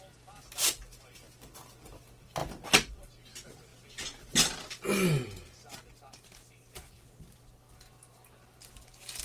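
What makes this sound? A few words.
hiss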